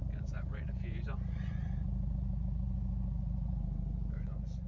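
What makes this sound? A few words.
car engine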